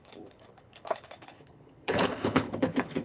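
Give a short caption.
VCR's tape-loading mechanism taking in a VHS cassette: a few light clicks.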